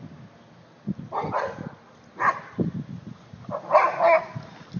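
Boxer dog barking three times, about a second or more apart.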